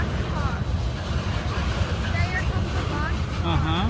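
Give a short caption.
Freight cars of a CSX mixed freight train rolling past at steady speed: a continuous low rumble of steel wheels on rail, with high chirps coming and going over it.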